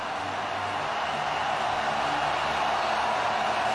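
Football stadium crowd cheering a home goal, a dense steady roar that slowly swells.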